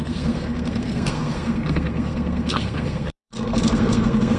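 Skiff's outboard motor running steadily at trolling speed, with scattered mechanical clicks and rattles over the hum and a light splash at the start as a fish is let go over the side. The sound cuts out abruptly for a moment a little after three seconds in.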